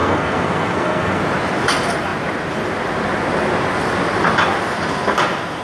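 Street traffic noise with a double-decker bus passing close by, broken by a few short sharp clicks, one about one and a half seconds in and three more between four and a half and five and a half seconds in.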